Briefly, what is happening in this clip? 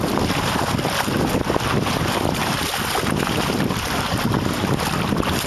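Steady, loud wind noise buffeting the microphone, over the wash and splash of choppy water around a small boat under sail.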